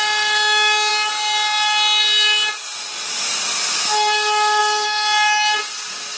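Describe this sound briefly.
CNC router spindle running at speed with a steady whine while its bit carves a relief pattern into a solid wood panel, with a hiss of cutting.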